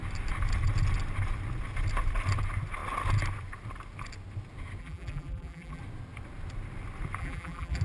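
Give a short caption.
Wind buffeting a bike-mounted camera's microphone as a mountain bike rolls fast down a loose gravel trail, with a steady rumble of tyres on gravel and many small knocks and rattles.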